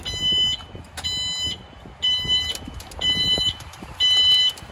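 Golf cart's reverse warning beeper: five high-pitched beeps, about one a second, each lasting about half a second, over a low rumble.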